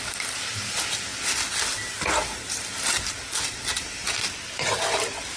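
Wooden spoon stirring shredded cabbage in a frying pan, with irregular scrapes and knocks against the pan. The sharpest knocks come about two seconds in and again near five seconds.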